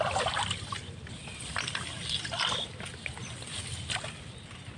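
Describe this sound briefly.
Hands working in shallow, weedy lake water: irregular small splashes and trickles of water, with grass stems rustling as they are handled.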